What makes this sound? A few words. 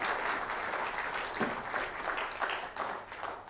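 audience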